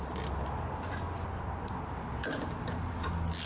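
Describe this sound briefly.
Scattered small metallic clicks and ticks of a spanner tightening the nut of a suspension air-bag inflation valve on a steel bumper, over a steady low hum.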